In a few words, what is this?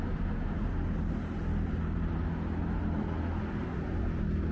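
vehicle engine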